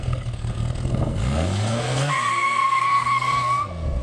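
A car engine running, then revving up about a second in, followed by tyres squealing for about a second and a half. The squeal cuts off suddenly and the engine note drops back.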